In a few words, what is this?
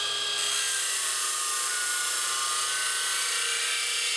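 belt grinder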